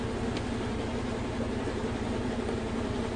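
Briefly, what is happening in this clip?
Steady rumble of a washing machine running throughout.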